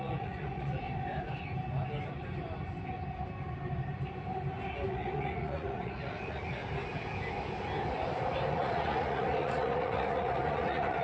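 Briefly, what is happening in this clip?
Dubai Metro train running at speed, heard from inside the carriage.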